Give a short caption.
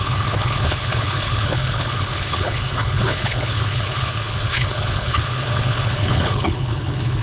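Mutton pieces frying in hot oil in a pan, a steady sizzle over a low hum. Occasional sharp clicks and scrapes come from a plastic slotted spatula knocking against the pan as the meat is stirred.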